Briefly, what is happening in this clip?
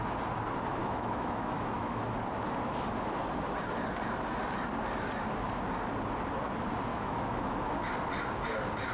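Crows cawing over steady outdoor background noise.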